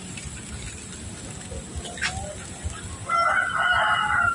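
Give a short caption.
A rooster crowing.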